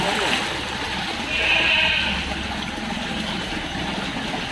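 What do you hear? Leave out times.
River water splashing and churning in short hissing bursts.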